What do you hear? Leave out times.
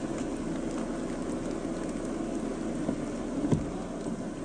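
Steady road and rain noise inside a moving car.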